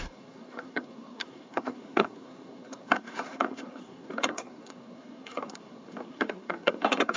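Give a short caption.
A bristle brush scrubbing and dabbing thick rust-remover gel onto a cast-iron desk leg.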